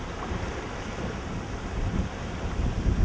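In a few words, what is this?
wind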